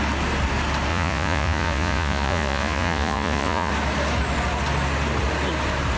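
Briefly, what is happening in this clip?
Heavy rain pouring down steadily outside, an even rushing noise.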